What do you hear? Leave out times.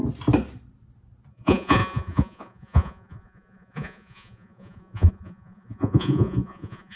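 A thick, half-frozen strawberry cream mix being scraped and knocked out of a blender jar into a glass dish.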